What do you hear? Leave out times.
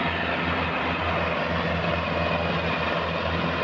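Tractor diesel engine running steadily under load, hauling a loaded straw trailer through a muddy harvested field.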